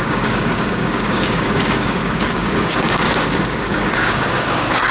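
Truck engine idling steadily under a coat of ice, with scattered crunching and crackling of ice and a sharp crack about three seconds in.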